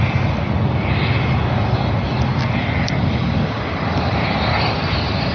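Engines of a distant airplane on approach to land, a steady low rumble.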